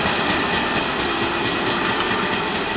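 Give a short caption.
JR West 115 series electric train pulling away, its running noise and steady whine fading as it recedes.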